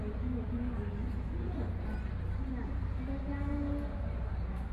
First Full Moon Festival, Aircraft flying through, A lot of tourists
Please turn up the volume
Binaural recordings, Zoom H4n+ Soundman OKM II
16 February 2014, 21:18